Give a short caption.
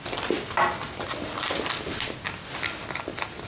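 Irregular small scratches, clicks and crunches of a thin wooden stick scraping and picking at the central hole of a stone millstone.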